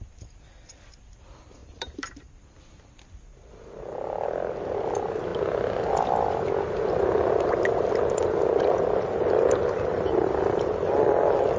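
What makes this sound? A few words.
frogs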